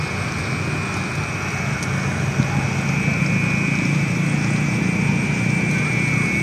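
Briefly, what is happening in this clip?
Night insects shrilling.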